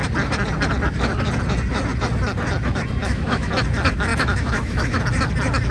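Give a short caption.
A large flock of domestic ducks quacking continuously, many calls overlapping into a steady chorus.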